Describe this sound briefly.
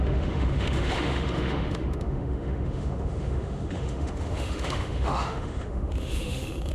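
Wind rumbling steadily on the microphone over water lapping on a rocky shore.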